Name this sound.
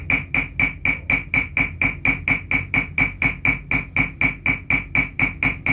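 chasing hammer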